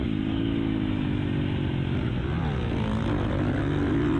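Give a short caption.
Husqvarna FC 250 four-stroke single-cylinder motocross bike being ridden hard.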